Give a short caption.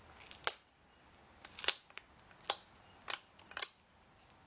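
Pressure flaking of a Texas tab flint blade with a copper-tipped flaker.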